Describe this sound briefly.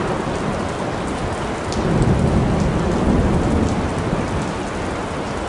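Steady heavy rain falling.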